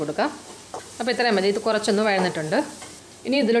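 Chopped shallots frying in oil in a kadai, sizzling steadily as a wooden spatula stirs them. A woman's voice speaks over most of it.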